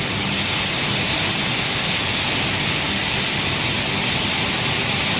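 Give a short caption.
Dust extraction plant running: a steady, loud machinery drone of its fans, with a low hum and a high hiss.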